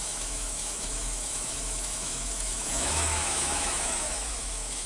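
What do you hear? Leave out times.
Chevrolet Astra's four-cylinder Flexpower engine idling smoothly.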